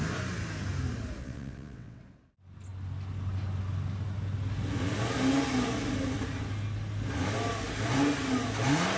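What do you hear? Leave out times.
Toyota Avalon's 3.5-litre V6 revved in park: a series of short blips rising and falling in pitch, settling back to idle between them.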